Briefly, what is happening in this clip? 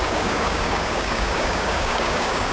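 Small brook rushing steadily past the bank, a constant even water noise.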